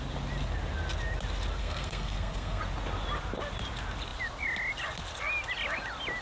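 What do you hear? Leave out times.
Garlic scapes being snapped off by hand, giving scattered sharp snaps.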